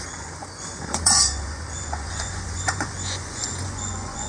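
Steel kitchenware being handled: a ladle and steel vessels clink and clank a few times, the loudest about a second in. Insects chirp faintly in the background at about two a second.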